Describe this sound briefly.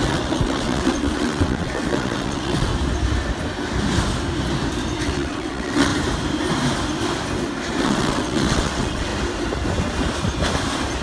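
Freight train of enclosed autorack cars rolling past close by, a steady rumble of steel wheels on rail with repeated clicks and clacks as the trucks cross rail joints.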